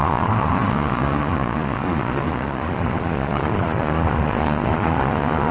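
Steady outdoor background rumble of city traffic.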